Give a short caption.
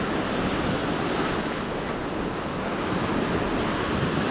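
Small waves breaking and washing up a sandy beach at the water's edge.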